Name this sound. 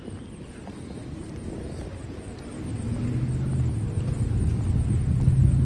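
vehicle engine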